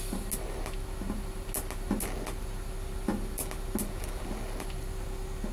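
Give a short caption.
TIG welding on thin sheet steel.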